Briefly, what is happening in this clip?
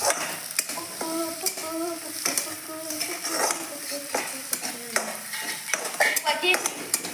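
Metal spatula scraping and clacking against a steel kadai as eggs are stirred, with frying oil sizzling beneath.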